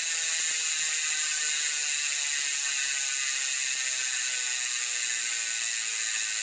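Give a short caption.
e*thirteen SL rear hub freewheeling as the spun wheel coasts: a fast, even ratchet buzz of the freehub pawls that slows down steadily.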